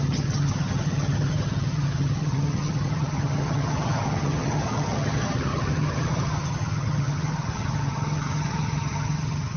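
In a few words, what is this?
motor vehicle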